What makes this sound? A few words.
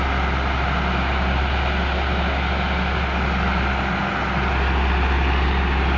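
excavator engine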